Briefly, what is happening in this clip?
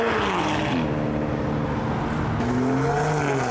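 Car engine revving hard.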